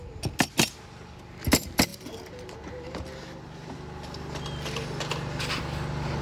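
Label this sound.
nail gun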